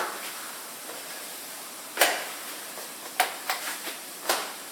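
A handful of irregular knocks and clunks in a small wood-panelled room as someone carries the camera across it: footsteps on the wooden floor and handling of the camera, the loudest nearly two and a half seconds in.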